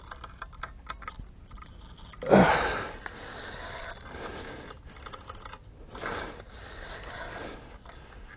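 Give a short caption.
Irregular scraping and crunching handling noise from a fishing rod and spinning reel being worked to free a hooked catfish that is hung up in submerged brush, with a few louder sudden sounds.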